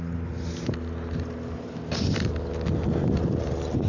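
A car engine running steadily, a low hum with a fixed pitch. From about two seconds in, footsteps and rubbing on the phone's microphone join it.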